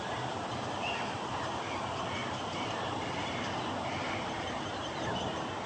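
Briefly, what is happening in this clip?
Marsh ambience: a steady hiss with a constant high buzz, dotted all through with many short, high bird chirps.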